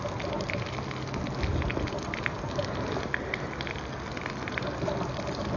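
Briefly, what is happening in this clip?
A stream of water pouring onto the steel blade of a butcher knife held in pliers and splashing onto a tiled floor, rinsing the blade.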